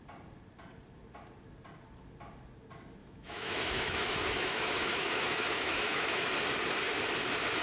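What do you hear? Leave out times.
Steam locomotive letting off steam in a loud, steady hiss.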